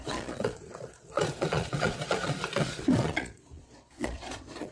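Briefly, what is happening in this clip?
A metal wire whisk stirring flour into liquid in a bowl for a yeast dough, rattling and scraping against the bowl. The whisking comes in two long spells of rapid strokes, with scattered taps and knocks in between.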